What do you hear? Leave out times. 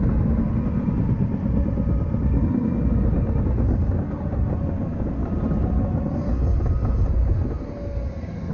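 CAT 953K track loader running under work: a steady, loud machine drone with a whine that wavers up and down in pitch.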